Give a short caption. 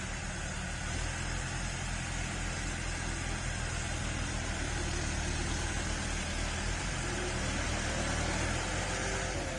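Diesel engine of a New Holland farm tractor idling steadily.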